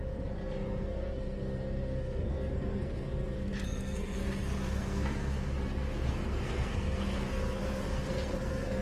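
Diesel engine of a JCB tracked excavator running steadily at work, a continuous low hum and rumble.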